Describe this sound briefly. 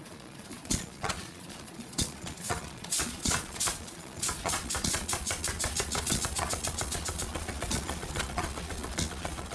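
Antique hit-and-miss stationary gas engines running, firing in irregular sharp exhaust pops with gaps as they coast.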